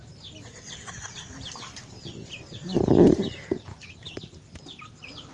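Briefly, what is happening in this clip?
Chicks peeping: short, high, falling chirps repeated over and over.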